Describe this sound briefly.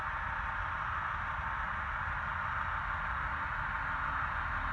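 HO-scale model diesel locomotive running slowly on the layout: a steady, hiss-like drone with faint thin whining tones, from the model's sound decoder and drive mixed with recording hiss.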